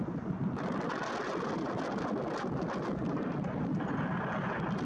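Gusty wind buffeting the camera's built-in microphone: a loud, dense rumble and hiss with no clear tone. The upper hiss steps up abruptly about a second in.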